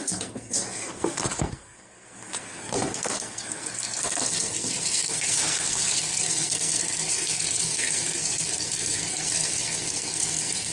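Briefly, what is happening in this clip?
Water pouring from the rim of a Maytag MVWX655DW1 top-load washer into the drum and onto wet dish towels as the machine fills for a deep water wash, a steady splashing hiss.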